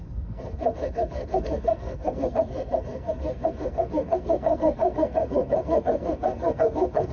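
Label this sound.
hand saw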